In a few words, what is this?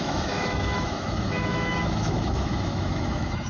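garbage truck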